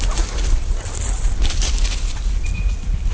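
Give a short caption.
Footsteps and rustling through dry brush and undergrowth on the move, with a steady low rumble of wind or handling on the microphone.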